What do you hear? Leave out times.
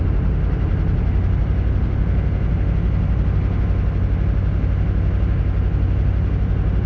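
HMMWV's diesel V8 engine and drivetrain running steadily while driving, heard from inside the cab as a loud, steady low drone.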